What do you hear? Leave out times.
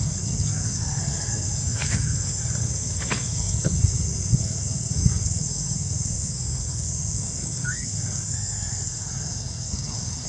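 Insects making a steady high-pitched drone throughout.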